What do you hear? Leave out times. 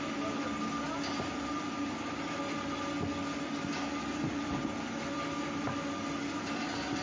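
Jumbo-roll toilet paper cutting machinery running steadily: a constant machine hum with dense small mechanical clicks.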